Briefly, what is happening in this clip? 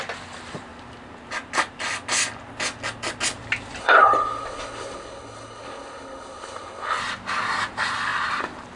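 A rag rubbing and wiping the inside of a metal moped wheel hub in stretches, with scattered clicks and knocks of metal parts being handled.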